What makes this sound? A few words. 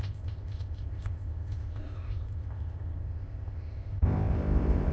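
road noise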